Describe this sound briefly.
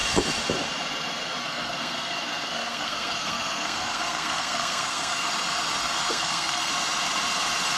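A few clunks.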